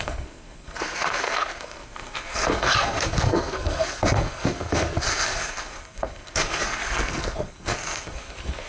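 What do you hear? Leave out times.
Bubble wrap and plastic packing crinkling and rustling in irregular bursts as wrapped parts are handled and packed into a cardboard box, with small knocks among them.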